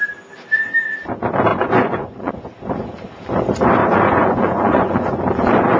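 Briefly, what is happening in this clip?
A few short whistled notes, the last one gliding upward.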